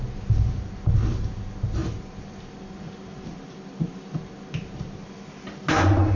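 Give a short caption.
A table knife scraping across a slice of bread on a wooden cutting board, with dull knocks of the board on the counter.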